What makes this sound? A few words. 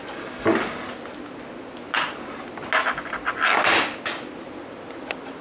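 clicks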